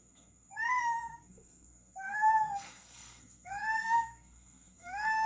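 A domestic cat meowing four times, one call about every second and a half, each a short arched cry: a cat stuck up high and afraid to jump down.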